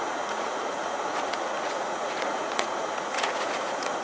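Portable gas cooker burner running with its flame turned up, a steady hiss as it heats a pot of water toward the boil, with a few light ticks.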